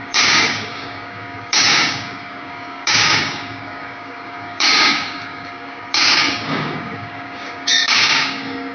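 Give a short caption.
Hand hammer driving a chisel into a cement floor edge.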